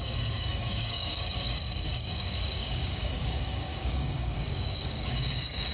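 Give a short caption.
Steel wheels of a rail vehicle squealing on the track.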